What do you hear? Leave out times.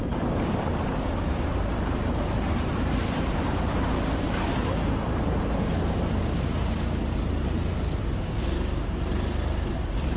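Amphibious all-terrain vehicle's engine running steadily under way, an even loud drone with a low hum underneath.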